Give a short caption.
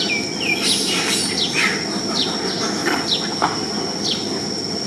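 Forest ambience.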